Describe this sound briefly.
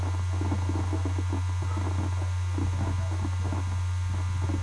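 A steady low hum runs without a break.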